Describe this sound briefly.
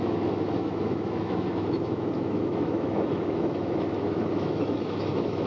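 ATV engine running steadily while the ATV is under way, a constant low drone.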